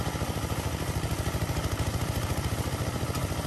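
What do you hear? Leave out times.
Engine-driven rice thresher running steadily, its small engine humming while the drum beats the rice and grain and straw rattle through the machine.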